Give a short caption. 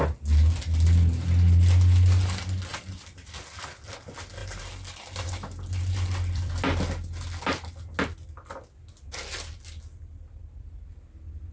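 Clear plastic bag crinkling as green beans are pulled out of it, with a few sharp clicks and knocks from handling at the table.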